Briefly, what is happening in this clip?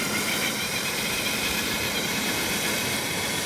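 Pneumatic urethane gun hissing steadily with escaping air as it lays a continuous bead of urethane sealant for a windshield.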